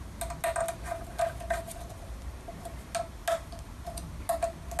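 Steel Allen key clicking against socket cap screws as they are tightened on a metal machine table. The clicks are sharp and irregular, each ringing briefly at the same pitch, and the loudest come about three and a half seconds and five seconds in.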